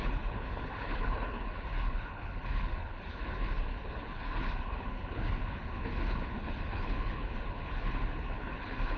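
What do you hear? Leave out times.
Double-stack intermodal freight cars rolling past at close range: a steady, loud noise of steel wheels on rail with a steady high tone underneath.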